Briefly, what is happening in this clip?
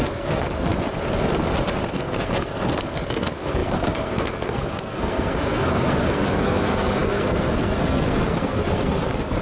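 A jet boat running at speed on a river: wind buffeting the microphone and water rushing and spraying off the hull, with the boat's engine running steadily underneath.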